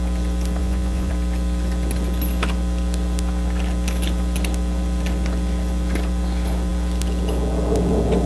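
Steady electrical mains hum, with faint scattered ticks as a splining tool's roller presses vinyl spline into a window-screen frame's groove. A faint rough rolling noise rises near the end.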